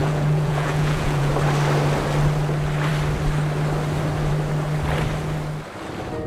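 Boat under way at sea: a steady low engine drone under rushing, splashing water and wind buffeting the microphone. The drone and rush stop about five and a half seconds in, leaving a quieter steady hum.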